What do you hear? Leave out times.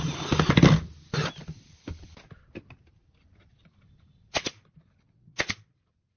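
Woodworking power tools.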